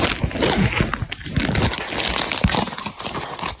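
Clear plastic bags crinkling and rustling as they are handled, in irregular faint crackles and clicks.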